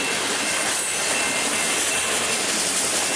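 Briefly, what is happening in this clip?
Freight cars of a mixed train (grain hoppers and tank cars) rolling past at track speed: a loud, steady clatter and rumble of steel wheels on the rails, with a thin high steady tone running through much of it and a few sharper knocks.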